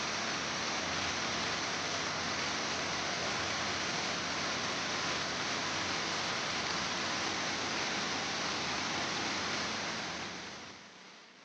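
Waterfall's rushing water: a steady, loud hiss of falling water that fades briefly near the end and comes back.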